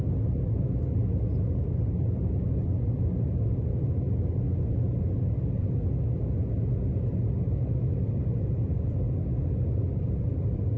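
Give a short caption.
Jet airliner's engines running at takeoff thrust during the takeoff roll, heard from inside the passenger cabin: a loud, steady low rumble.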